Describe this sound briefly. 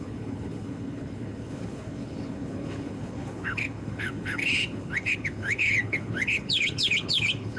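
A songbird singing long runs of quick, high chirping notes in three spells.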